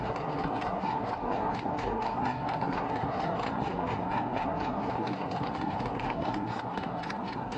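Vehicle driving at speed on a highway: a steady engine and road hum with a rapid, even clicking of about five or six ticks a second running over it.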